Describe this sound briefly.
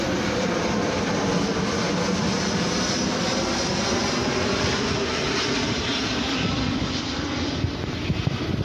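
An Airbus A320 airliner's jet engines roaring as it passes low overhead on final approach with its landing gear down.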